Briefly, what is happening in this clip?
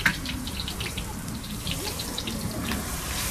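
Flatbread dough frying in a wide pan of hot oil: a steady sizzle that comes up as the dough goes in, with many short sharp pops and crackles scattered through it.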